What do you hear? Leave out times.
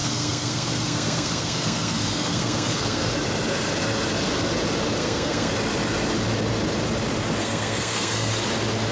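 CSX GE ES44AC diesel-electric locomotive approaching and passing under power.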